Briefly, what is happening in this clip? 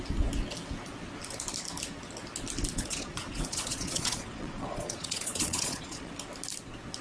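A crinkled plastic wrapper with a metallised film being handled and shaped, crackling in several short spells.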